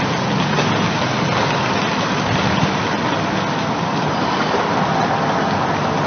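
Steady low hum and hiss of urban outdoor background noise, with no distinct event standing out.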